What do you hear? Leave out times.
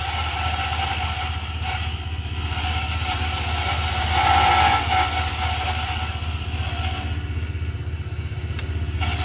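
Small benchtop wood lathe running with a steady low motor hum while a hand-held turning tool cuts the spinning pen blank with a scraping hiss.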